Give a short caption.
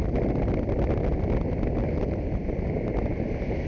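Inside a moving car, a steady rumble of road and engine noise with a constant fine rattle, picked up by a dashboard camera.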